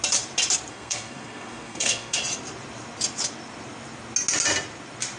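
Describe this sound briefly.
Metal slotted turner scraping and clinking against an aluminium pot as chicken pieces are pushed around in oil.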